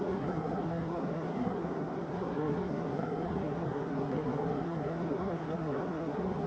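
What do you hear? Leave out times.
Cabin noise of a McDonnell Douglas MD-88 airliner in cruise: a steady, even rush of airflow and its rear-mounted turbofan engines, with no changes or sudden sounds.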